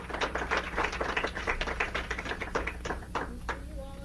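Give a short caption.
Audience applauding.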